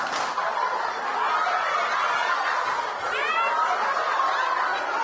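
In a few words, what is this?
crowd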